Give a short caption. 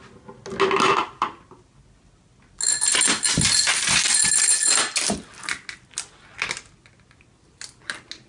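A homemade chain-reaction machine running: plastic balls rolling along orange plastic toy track and small parts knocking into one another, giving a long irregular series of clicks and knocks.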